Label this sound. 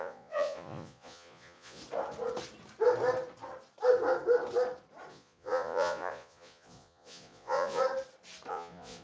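dog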